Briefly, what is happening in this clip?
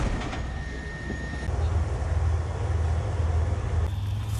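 Low rumble of heavy military vehicles with scattered clicks.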